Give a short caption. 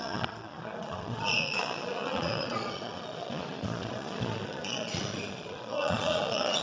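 Echoing gymnasium sound: scattered thumps and knocks on a wooden sports floor, like a ball bouncing, over a hum of distant voices, with a couple of short squeaks.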